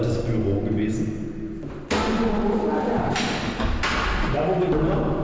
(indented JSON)
{
  "title": "Amtshaus Pelkum, Hamm, Germany - Ilsemarie von Scheven talks local history in situ",
  "date": "2014-11-04 11:15:00",
  "description": "We visit the town hall (Amtshaus) Pelkum with the former city archivist Ilsemarie von Scheven. The 93-year-old guides us through the building along her memories. The staircase and corridors awaken memories; most of the rooms less so; a journey along Ms von Scheven's memories of a time when the archives of the new independent city of Hamm were housed here in the building or rather, were re-created under the careful hands of two, quote von Scheven, \"50-year-old non-specialists\"; a re-creation, literally like a Phoenix rising from the ashes. The women's mission was to \"build a replacement archive for the city\". The town's archives had been burnt down with the town hall in the bombs of the Second World War; the only one in Westphalia, as Ms von Scheven points out.\nWhere the memory leaves us, we explore what can nowadays be found in the building. The head of the city hall himself grants us access and accompanies us.",
  "latitude": "51.64",
  "longitude": "7.75",
  "altitude": "63",
  "timezone": "Europe/Berlin"
}